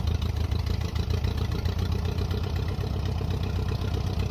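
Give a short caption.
Allis-Chalmers WD tractor's four-cylinder gasoline engine running steadily at low speed while the tractor creeps forward, its carburettor in need of major work.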